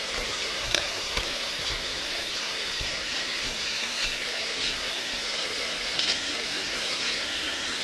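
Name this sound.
stream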